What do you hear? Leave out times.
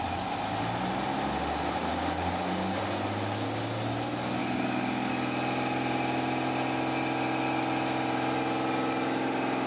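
Mercedes-Benz OM366 turbo-diesel straight-six running on an engine dynamometer, steady at high revs.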